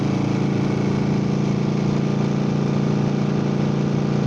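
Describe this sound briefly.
Motorcycle engine running on the road.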